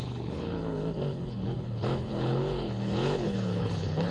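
Off-road race vehicles passing at speed on a dirt desert course: engines revving up and down repeatedly as a race truck goes by, followed by a second race vehicle.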